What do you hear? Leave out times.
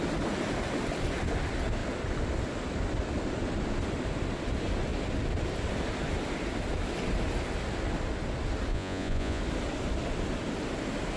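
Lake Huron waves breaking and washing in over a rocky shoreline, a steady rushing wash that swells and eases, with some wind on the microphone.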